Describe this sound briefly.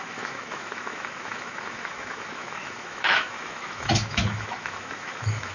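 Ground pork cooking faintly in a pan.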